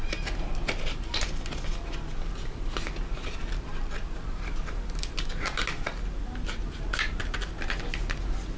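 Scattered light clicks, taps and faint rustles of an AirPods Pro box's cardboard and paper packaging being handled, a few of them coming in quick clusters.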